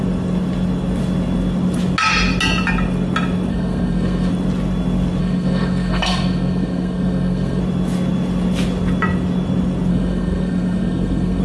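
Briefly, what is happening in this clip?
Metal serving utensil clinking against an ovenproof baking dish as pieces of cooked meat are laid into it.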